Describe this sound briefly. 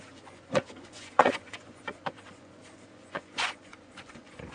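Shortcrust dough being worked by hand and rolled out with a wooden rolling pin on a worktop: a long run of irregular knocks, taps and clicks, some sharp, with quieter rubbing between them.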